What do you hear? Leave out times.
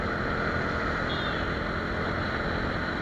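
KTM Duke motorcycle's single-cylinder engine running on the move, its pitch rising as it pulls and dropping back at each gear change.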